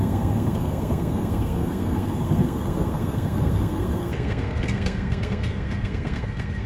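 A train running on the rails: a steady rumble and rattle, with a run of sharp clicks over the track in the second half.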